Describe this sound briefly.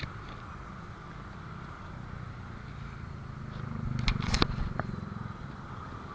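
Street traffic heard from a motorcycle stopped in a queue: engines idle with a steady low hum.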